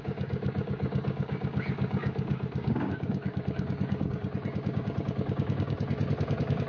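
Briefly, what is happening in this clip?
Outrigger fishing boat's inboard engine running under way, a fast steady pulsing beat.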